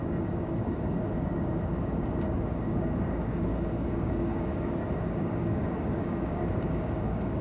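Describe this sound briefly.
Steady airliner cabin noise after takeoff: the constant drone of jet engines and rushing air heard from inside the cabin, with a few steady hum tones.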